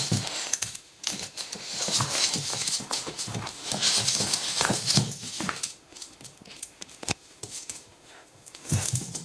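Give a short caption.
Small dog going after a ball under a couch.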